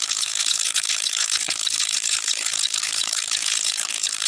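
Electric fan running with a steady hum and rush of air, turning a home-made Lego single-cylinder engine model by a tape belt. The plastic Lego mechanism clicks sharply and evenly, about three times a second.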